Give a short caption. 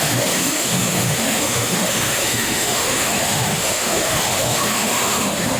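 Waterfall pouring into its plunge pool, heard from behind the falling curtain of water: a steady rushing noise.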